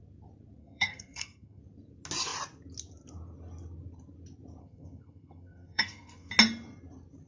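Steel spatula clinking and scraping against a metal cooking pan while thick mango pickle is scooped out: a couple of sharp clinks about half a second in and two more around five and a half to six and a half seconds in, with longer scrapes between them and near the end.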